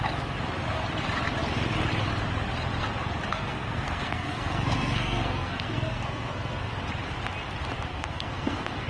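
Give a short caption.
Shallow muddy rainwater running steadily into a street storm-drain culvert.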